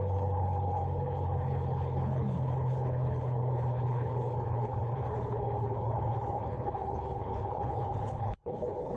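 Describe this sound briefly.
Washing machine driven by a Tesla electric motor through a frequency converter, running loudly with a strong low hum whose pitch steps up and down a few times.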